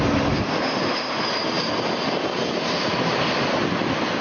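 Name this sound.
jet airliner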